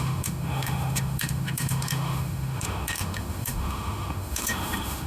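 Irregular small metallic clicks and taps, about a dozen, as the throttle cable's adjuster nut on a Kawasaki KLR650 carburetor is tightened by hand and tool. A faint low hum runs underneath and stops about halfway through.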